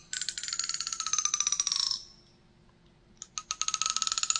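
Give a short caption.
Teeth of a plastic comb run along close to a binaural microphone.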